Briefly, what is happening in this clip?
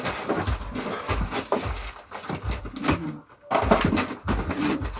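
Packing noises: goods being handled and set into a cardboard box, a run of irregular rustles, knocks and clatters.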